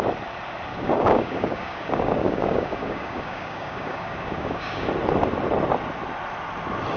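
Wind buffeting the microphone in uneven gusts, over the low sound of a vehicle driving: the 1979 Chevrolet C10 pickup approaching on the road below.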